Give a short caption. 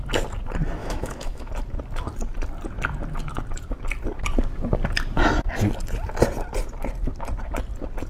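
Close-miked eating sounds of a person biting and chewing braised pig trotter skin: a steady run of short smacks and clicks from the mouth.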